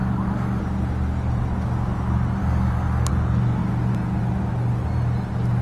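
An engine running with a steady low hum under a noisy hiss; about four and a half seconds in, the hum starts to pulse about twice a second.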